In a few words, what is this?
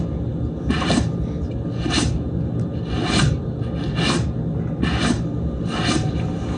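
film soundtrack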